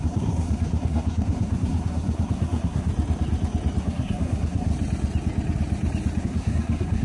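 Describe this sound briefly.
A small fishing boat's motor running steadily at low trolling speed, with a fast, even throb.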